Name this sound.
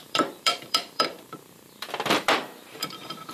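hammer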